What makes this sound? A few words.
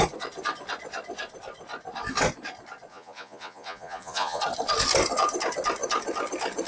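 stationary engine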